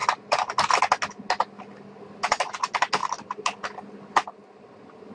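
Typing on a computer keyboard: quick runs of keystrokes, a short pause about two seconds in, then a few last strokes that stop about four and a half seconds in.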